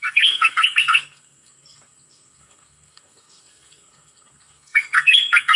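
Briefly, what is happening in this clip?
Caged decoy bulbul calling.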